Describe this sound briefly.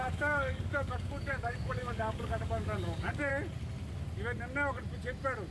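A man speaking loudly in Telugu to an outdoor gathering, in short phrases with brief pauses, over a steady low rumble like nearby engines or traffic.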